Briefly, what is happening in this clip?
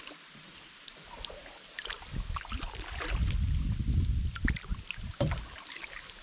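Canoe paddling: short splashes and drips of water off the paddle against the hull.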